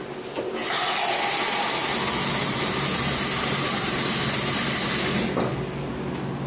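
Water running into a cup to fill it: a steady hiss of flowing water that starts about half a second in and is shut off abruptly some four and a half seconds later.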